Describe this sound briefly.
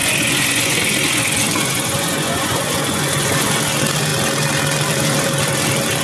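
Puffed-snack production line machinery running steadily: a constant mechanical hum with a held drone and a broad hiss.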